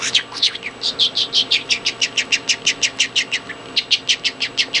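Budgerigar chirping: a few short high notes, then a fast, even run of them at about five a second, with a brief break near the end.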